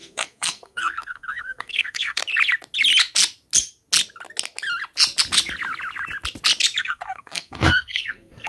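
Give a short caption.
Budgerigars chattering to their reflection in a mirror: a continuous, rapid warbling chatter full of short chirps and squeaks, mixed with many sharp clicks.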